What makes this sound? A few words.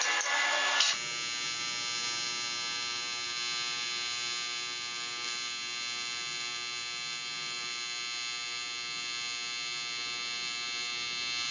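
TIG welder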